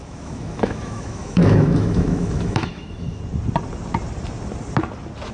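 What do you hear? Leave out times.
A basketball bouncing on an asphalt court as it is dribbled.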